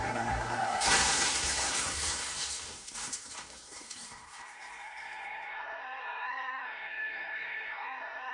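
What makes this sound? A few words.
siren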